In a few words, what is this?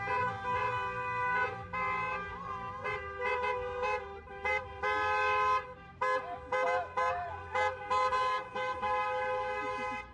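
car horn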